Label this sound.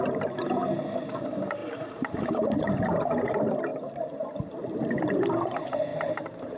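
scuba bubbles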